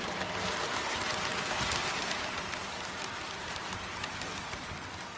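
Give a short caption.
Model East Coast HST train running past on the layout's track.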